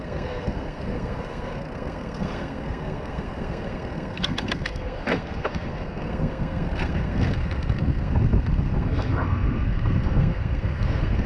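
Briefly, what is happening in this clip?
Bicycle rolling along a trail.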